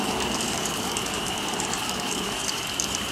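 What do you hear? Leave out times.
Steady outdoor background noise with faint fine crackling and a thin, steady high-pitched tone running under it.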